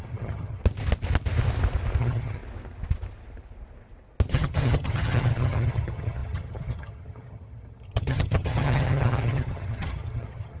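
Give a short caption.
Daylight aerial fireworks display: shells bursting in waves of sharp bangs.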